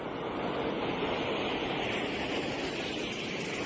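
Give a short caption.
Steady jet noise from a formation of military jets passing overhead in a flypast.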